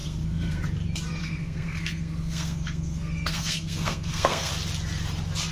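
Black plastic bag rustling and crinkling as it is carried, set down and handled, the loudest rustle about three and a half to four and a half seconds in, over a steady low hum.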